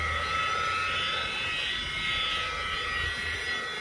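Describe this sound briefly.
DeWalt DWP849X variable-speed rotary polisher running steadily with a wool buffing pad pressed on its edge against boat gel coat, polishing out oxidation. It gives a steady whine.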